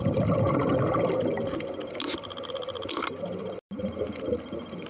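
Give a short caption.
Underwater sound through a camera housing.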